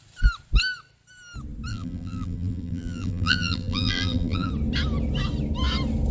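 A puppy whimpering and yipping in a run of short, high cries, a couple to a few a second, with two sharp thumps near the start. A loud low rumble joins from about a second in and runs under the cries.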